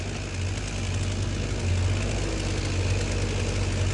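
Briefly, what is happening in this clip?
Bobcat E35 mini excavator's diesel engine running as it handles a heavy locust log.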